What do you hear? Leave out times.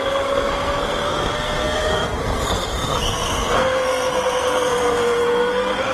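Electric go-kart motor whining under way.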